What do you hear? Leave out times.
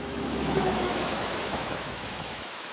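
Highway traffic going by, tyres hissing on wet pavement.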